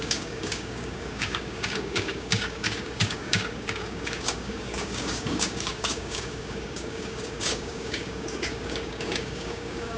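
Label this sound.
handling noise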